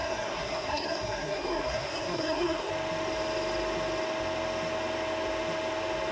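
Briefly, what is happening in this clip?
Metal lathe running steadily under power.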